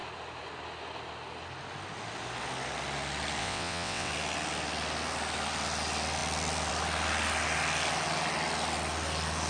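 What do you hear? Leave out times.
Cessna 152's four-cylinder Lycoming engine and propeller at full takeoff power.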